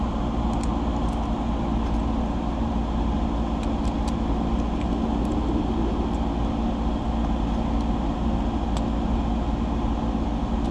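Steady low hum with a few faint, sharp metal clicks as a brass lock cylinder is worked with a small pin tool during rekeying.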